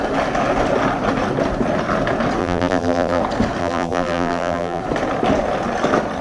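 Walk-behind broadcast spreader rattling steadily as it is pushed over the ground, its wheels and gear-driven spinner clattering. A sharp knock comes near the end, and the rattling stops.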